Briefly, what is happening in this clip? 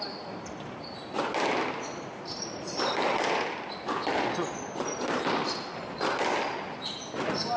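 A squash rally.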